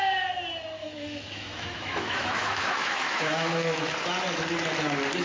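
A singer's long held note slides down in pitch and fades out about a second in. Then an audience applauds, with voices talking over the clapping from about the middle onward.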